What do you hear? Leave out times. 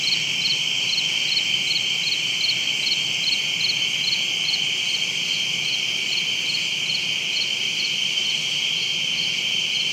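Night-time chorus of calling insects.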